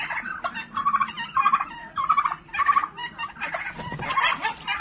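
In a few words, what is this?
turkey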